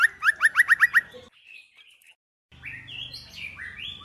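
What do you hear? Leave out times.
Female white-rumped shama calling.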